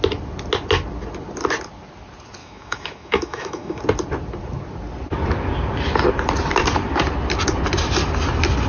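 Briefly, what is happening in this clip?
Small hard plastic toy pieces clicking and tapping as lollipop sticks are handled and pushed into the holes of a toy candy wagon's counter: irregular light clicks.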